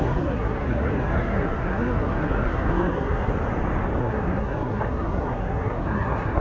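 Steady rumble of road traffic on a city street, vehicles going by without any single sharp event.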